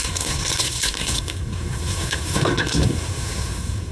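A thin plastic bag crinkling and tearing as a small ball bearing is unwrapped by hand, busiest in the first second and a half. Two sharp clicks follow about three seconds in.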